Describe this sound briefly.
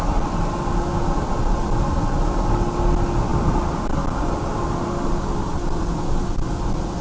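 Car driving along a multi-lane road, heard from a dash camera inside the cabin: a loud, steady engine and road rumble with a faint drone.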